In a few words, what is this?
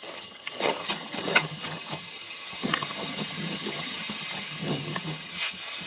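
air inrush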